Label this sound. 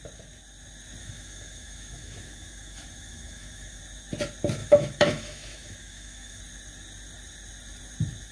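frying pan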